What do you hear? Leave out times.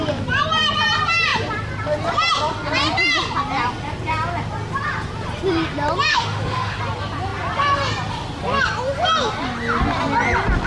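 Children chattering and calling out, several high voices overlapping, over a steady low hum.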